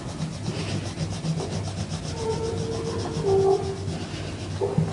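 Oil pastel rubbed back and forth on paper, faint scratchy colouring strokes. A brief faint tone sounds about halfway through.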